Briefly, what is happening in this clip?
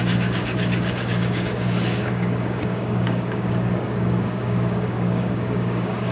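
Steady low hum of a rolled-ice-cream machine's refrigerated steel pan.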